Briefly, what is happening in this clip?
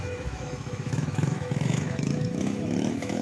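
Several off-road trail motorcycles running and revving as they ride off along a dirt track, engine pitch rising and falling.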